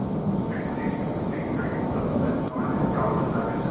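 Railway station platform ambience: a steady din with background chatter of people and a constant high-pitched hum running underneath.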